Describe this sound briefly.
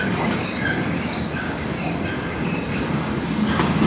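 Freight cars rolling past with a clickety-clack of wheels over the rail joints, while a locomotive air horn sounds in separate blasts.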